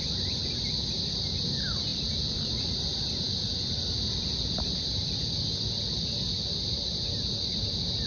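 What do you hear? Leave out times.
A steady, high-pitched chorus of insects that keeps up without a break, with a few faint short chirps scattered through it over a low background rumble.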